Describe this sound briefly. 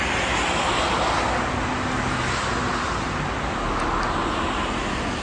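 Street traffic: the noise of a passing vehicle swells and fades.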